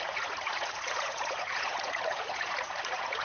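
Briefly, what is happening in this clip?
Shallow stream running and trickling steadily.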